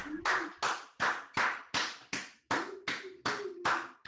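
One person clapping hands in a steady rhythm, a little under three claps a second.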